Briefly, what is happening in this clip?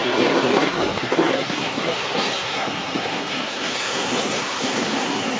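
Wind buffeting the camera microphone, a rough rushing noise that swells in gusts.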